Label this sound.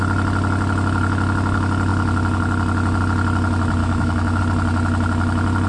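car exhaust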